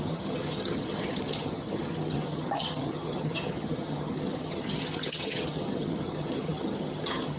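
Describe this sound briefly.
Broth being ladled over noodles in a bowl: a few faint drips and small splashes, with light ladle touches, over a low steady room hum.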